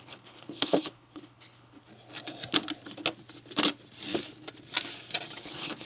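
Plastic CD loader and tray of an NAD C540 CD player being handled and shifted by hand: irregular small clicks, taps and short scrapes of plastic on plastic.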